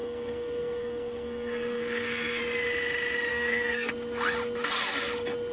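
Corded electric drill spinning up about one and a half seconds in and boring through a fiberglass spoiler for about two and a half seconds, its whine sinking slightly lower as it goes, then two short bursts of the trigger.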